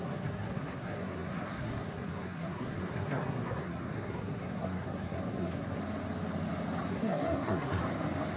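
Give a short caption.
Hitachi hydraulic excavator's diesel engine running steadily as it loads gravel into a dump truck, with a few sharp knocks.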